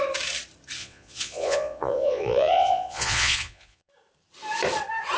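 A knife peels the dry, papery skin off an onion, giving crisp tearing and crackling with squeaks as the blade drags over the onion. After a brief silence about three and a half seconds in comes a squeak and a sharp knock as the onion is cut in half on a wooden board.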